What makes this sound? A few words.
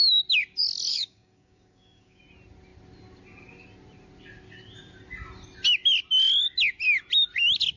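magpie-robin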